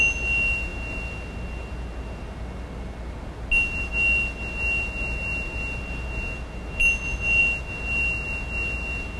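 A pair of tingsha cymbals struck together three times, about three and a half seconds apart. Each strike gives one high, clear ringing tone that wavers as it fades, marking the close of a silent meditation.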